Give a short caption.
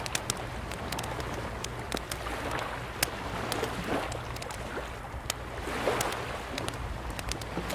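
Wood campfire crackling with frequent sharp pops, over calm sea waves washing onto rocks.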